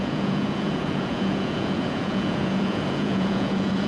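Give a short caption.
W7 series Shinkansen train pulling into the platform with steady running noise and a low hum.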